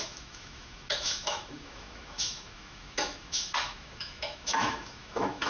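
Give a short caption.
Hands working at an engine's wiring loom and connectors: irregular clicks, taps and rustles.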